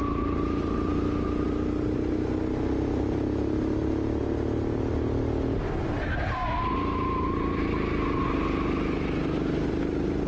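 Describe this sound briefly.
Sodi RX8 rental kart's 390 cc single-cylinder four-stroke engine running hard.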